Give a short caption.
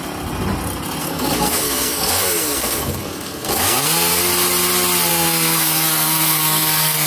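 Chainsaw idling, revved unevenly a few times.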